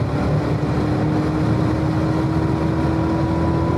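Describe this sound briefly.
Chevrolet Corvette Z06's supercharged 6.2-litre V8 pulling in third gear at track speed, heard from inside the cabin over steady tyre and wind noise.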